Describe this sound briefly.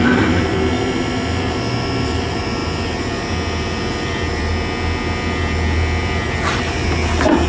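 Electric hair trimmer buzzing steadily as it cuts the tapeline of a skin taper.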